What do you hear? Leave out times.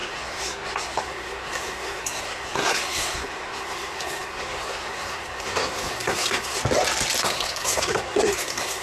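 A rolled diamond-painting canvas being handled and unrolled: rustling and crinkling of its plastic cover film and stiff backing, with scattered taps and clicks.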